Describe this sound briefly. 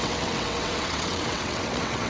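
Farm tractor engines running steadily: one tractor passing close by.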